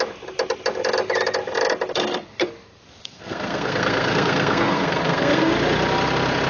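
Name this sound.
tractor engine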